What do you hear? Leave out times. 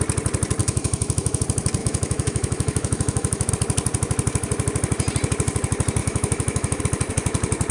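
Riding lawn tractor's small engine running steadily while the tractor drives along, with a rapid, even beat of exhaust pulses.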